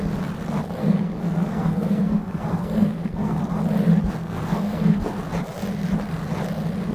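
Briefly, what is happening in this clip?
Long natural fingernails scratching fast and roughly on a foam microphone windscreen, right on the mic: a dense, continuous scratching with a steady low rumble underneath.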